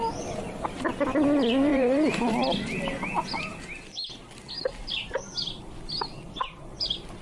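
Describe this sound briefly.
Chickens in several short clips cut one after another.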